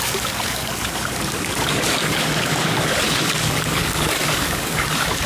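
Shallow river water running steadily over a stony bed, with low wind rumble on the microphone.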